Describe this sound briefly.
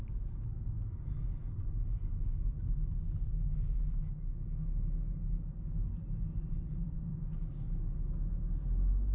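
Cabin sound of a BMW 218i Active Tourer's 1.5-litre petrol engine and its tyres on the road, a steady low rumble while driving slowly in city traffic, with a few faint clicks.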